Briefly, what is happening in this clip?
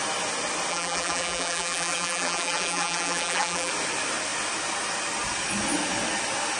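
Handheld hair dryer blowing steadily, an even rush of air that holds at the same level throughout.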